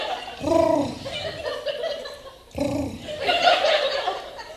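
A woman's voice through a microphone imitating Chewbacca's gargling growl, in two bursts: a short one about half a second in and a longer one from about 3 s in, mixed with laughter.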